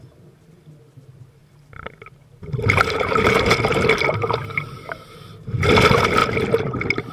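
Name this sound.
scuba regulator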